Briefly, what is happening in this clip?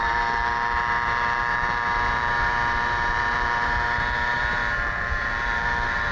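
Stadion S11 moped's 50cc two-stroke single-cylinder engine running while being ridden, its pitch easing down slowly.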